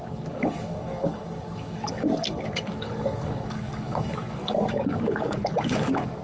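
Gentle water lapping and trickling against a boat's hull, with scattered small clicks over a faint steady low hum.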